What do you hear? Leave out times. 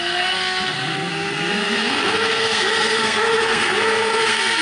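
A stunt vehicle's engine revving hard up and down.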